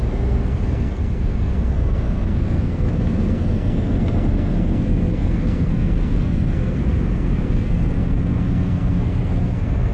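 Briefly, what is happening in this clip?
Steady road noise inside a car at highway speed: a continuous low drone of tyres and engine.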